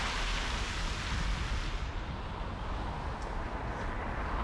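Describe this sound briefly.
Steady city street traffic: cars and other vehicles running past on a busy road with a low rumble.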